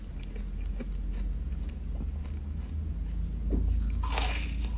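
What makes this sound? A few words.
ice eating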